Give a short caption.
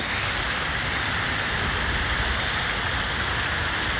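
Steady, even rushing and splashing of a fountain's falling water.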